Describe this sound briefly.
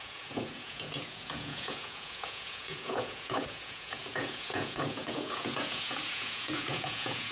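Pad thai noodles and sauce sizzling in a hot wok while a spatula stirs and scrapes against the pan.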